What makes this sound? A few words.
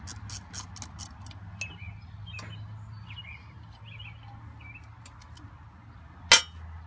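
ratchet wrench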